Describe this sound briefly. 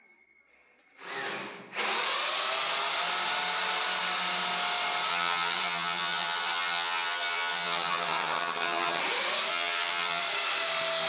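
Corded electric drill boring into a plastered wall to take wall plugs.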